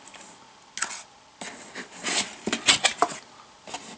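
Cardboard packaging being handled: a computer mouse lifted from its cardboard box insert and the insert pulled out of the box, giving scattered light taps, scrapes and rustles with short pauses between.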